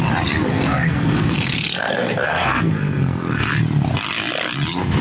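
Motocross dirt bike engines revving up and down on the track, with voices mixed in.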